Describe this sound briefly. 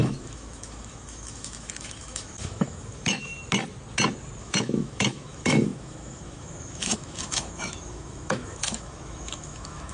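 A cleaver chopping lemongrass stalks on a round wooden chopping block.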